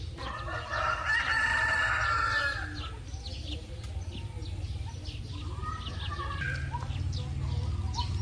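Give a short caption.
A rooster crowing.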